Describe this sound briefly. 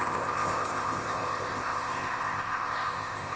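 Panasonic blender motor running steadily, churning a full jug of yogurt-set cream (malai) to separate out butter.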